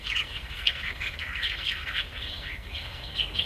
林投村, Huxi Township - Birds singing
Birds singing, In the park, In the woods
Zoom H2n MS +XY
Husi Township, 澎20鄉道, 21 October 2014